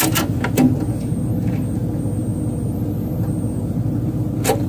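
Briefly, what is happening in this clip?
Handling noise: scattered light clicks and knocks.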